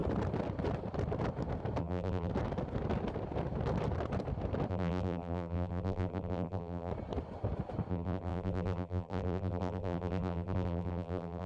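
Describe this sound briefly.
Sonar Bangla passenger train running at speed, heard from an open carriage window: rushing wind and a dense, steady clatter of wheels over rail joints and points.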